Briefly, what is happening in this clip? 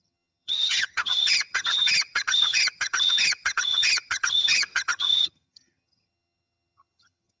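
Grey francolin calling.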